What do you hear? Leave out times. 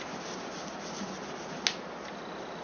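Microfibre cloth being rubbed back and forth along a stainless steel kitchen knife blade to clean it.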